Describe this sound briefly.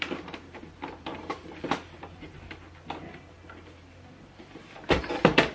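Plastic clicks, knocks and rattles of an HP DeskJet 3750 printer being handled as a cable is plugged into its back and its paper input tray is opened.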